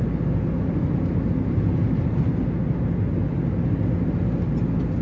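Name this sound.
car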